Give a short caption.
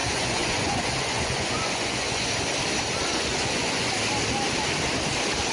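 Small surf washing onto a sandy beach, with wind rumbling on the microphone; a steady, even noise.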